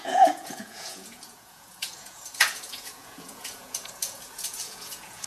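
Teaspoons scooping and pressing moist sausage-meat stuffing into hollowed tomatoes and a round courgette: soft wet squishing with a few light clicks and taps, one sharper click about two and a half seconds in.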